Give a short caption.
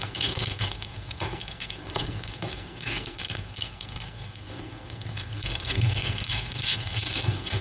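Thin plastic packaging and earphone cable being handled.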